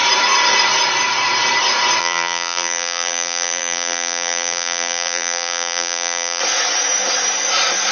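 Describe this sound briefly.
Metal lathe boring the inside of a cast-iron truck brake drum.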